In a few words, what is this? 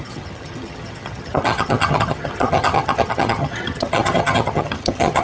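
scratch-off ticket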